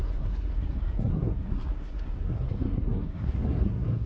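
Wind buffeting the microphone on a small boat on open sea: a steady low rumble, with a few faint clicks.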